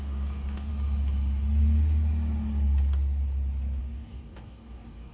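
Low vehicle rumble that swells twice and drops away a little after four seconds in, with a few faint ticks.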